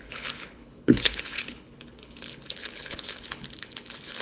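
A small cleaning-wipe packet from a screen-protector kit crinkling as it is handled and opened. There is a single knock about a second in, the loudest sound.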